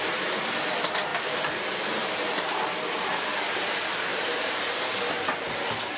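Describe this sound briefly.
Dyson Big Ball Animal (CY23) cylinder vacuum cleaner running steadily while its floor tool is pushed over a hard floor, with a few small clicks.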